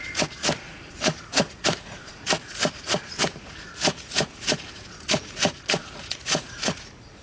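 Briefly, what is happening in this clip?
Cleaver chopping green onions on a wooden chopping block.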